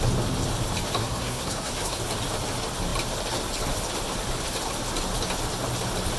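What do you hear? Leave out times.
Steady rain falling on leaves, grass and a concrete path, a constant hiss with scattered sharp drips ticking nearby.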